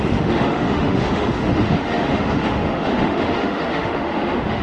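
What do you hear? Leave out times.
Electric commuter train pulling out of the station and accelerating away, wheels clattering on the rails.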